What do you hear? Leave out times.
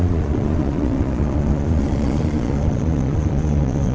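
Queensland Rail electric suburban train pulling out of a station, with steady running noise and a low motor hum.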